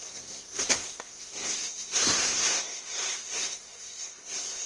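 Clothes rustling and being handled, with irregular swells of fabric noise and a couple of sharp clicks about half a second in.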